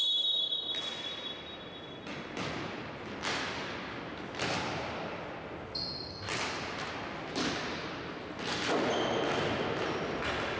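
Indoor hockey game sounds in an echoing sports hall: a referee's whistle blast of about a second, then a string of sharp knocks from sticks hitting the ball and the ball striking the side boards. A second, shorter whistle sounds about halfway through.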